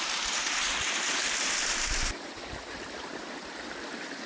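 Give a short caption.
Water of a small mountain waterfall pouring down a rock face: a steady rushing hiss.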